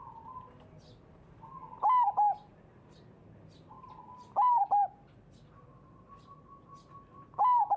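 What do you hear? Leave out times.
Zebra dove (perkutut) calling.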